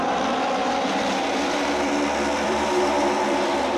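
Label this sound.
motorcycle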